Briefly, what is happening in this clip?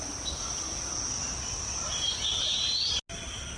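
Steady high-pitched drone of insects.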